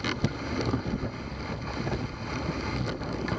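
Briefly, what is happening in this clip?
Dog sled travelling along a snow trail behind its team: a steady hiss of the runners over the snow, broken by frequent irregular clicks and knocks.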